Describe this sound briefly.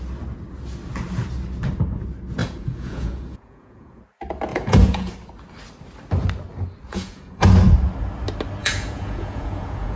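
Household handling noise: a scatter of knocks and clunks.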